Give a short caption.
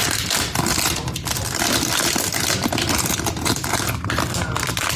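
Clear plastic wrapper on a stack of trading cards being torn open and crinkled off by hand.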